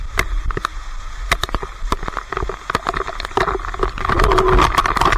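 Rapid, irregular knocks and crackles close to the microphone as a rappeller's shoes and gear strike the wet rock face beside a waterfall, over the steady rush of falling water.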